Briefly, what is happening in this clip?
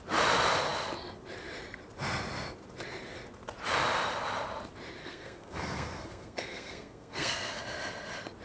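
A woman breathing hard during a high-intensity cycling interval.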